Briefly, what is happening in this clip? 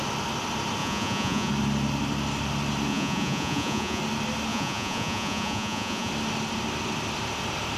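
Steady, loud drone of an idling vehicle engine that runs unbroken throughout.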